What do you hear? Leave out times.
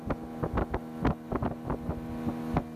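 Boat motor running steadily at a constant pitch, with many irregular sharp knocks through it. It starts and stops abruptly.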